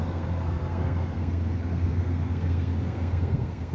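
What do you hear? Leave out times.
A steady low hum.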